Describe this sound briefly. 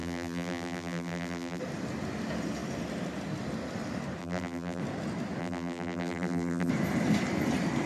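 An articulated Tatra tram comes nearer and passes close by on street track.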